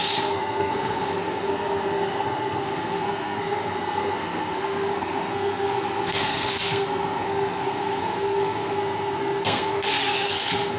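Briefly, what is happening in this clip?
Electric arc welding on steel bars.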